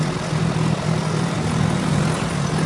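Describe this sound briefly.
Several quad-bike ATV engines running at a steady cruising speed, a constant low drone mixed with tyre and wind noise on a dirt road.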